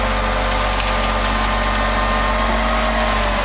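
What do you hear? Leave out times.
Grapple truck's diesel engine running steadily, its pitch shifting up and down a few times as the engine speed changes.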